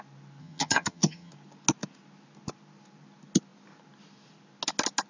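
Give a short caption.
Computer keyboard typing: keystrokes in short, irregular bursts of a few clicks with pauses between, over a faint steady low hum.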